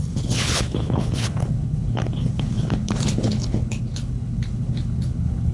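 A young striped skunk crunching food, an irregular run of crisp clicks and crunches that thins out near the end, over a steady low hum.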